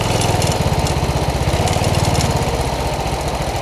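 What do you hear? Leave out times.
Go-kart engine running as the kart slows down.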